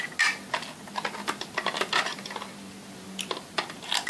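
Irregular small plastic clicks and taps as the opened plastic case of a toy quadcopter's radio controller is handled and turned over. The sharpest click comes about half a second in.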